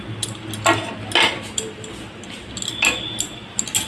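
Three sharp clinks of a metal kitchen utensil against cookware, spread over a few seconds, above a faint steady hum.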